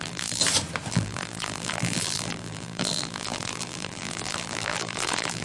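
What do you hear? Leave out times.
Paper rustling and crinkling in several short bouts as bid documents are opened and leafed through.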